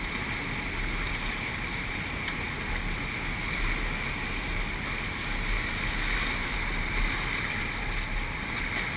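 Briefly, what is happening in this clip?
River rapids rushing steadily around a whitewater kayak running through them, with a couple of sharp clicks along the way.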